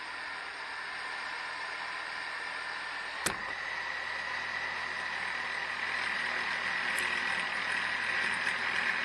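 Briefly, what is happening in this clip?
Electric jigsaw with a plastic-cutting blade running and cutting through a sheet of cast acrylic: a steady buzz with a high whine that grows stronger as the cut goes on.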